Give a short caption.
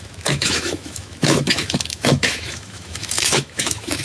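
Hands working slime: sharp sticky pops and clicks as it is pressed and pulled apart.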